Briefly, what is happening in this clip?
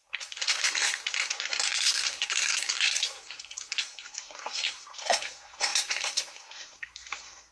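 Pot of Thai yellow chicken curry broth simmering in a stainless steel stockpot, bubbling and crackling in irregular bursts.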